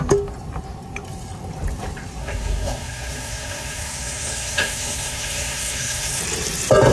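Marinated chicken pieces scraped with a silicone spatula from a bowl into an oiled hot pan, with light scraping clicks and then a sizzle that builds steadily as the chicken settles in the oil. A single loud knock about seven seconds in.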